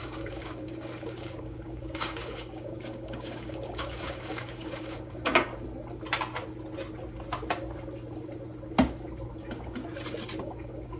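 Plastic rustling and handling noise as the parts and media bags of a Fluval 307 canister filter are unpacked. A few sharp clicks or knocks come through, the loudest about five and a half and nine seconds in, over a steady low hum.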